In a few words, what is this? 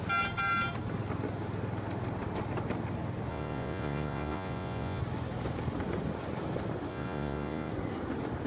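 miniature train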